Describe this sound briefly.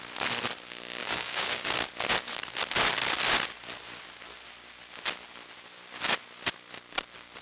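Crackling radio static in the FPV video receiver's audio, over a steady low hum.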